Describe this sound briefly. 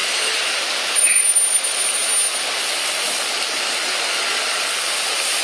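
Floodwater rushing and splashing steadily.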